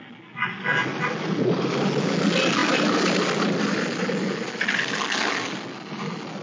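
Motor scooter engines and street traffic: a low engine noise that grows suddenly louder about half a second in and stays steady as a scooter pulls away and other motorcycles pass on the road.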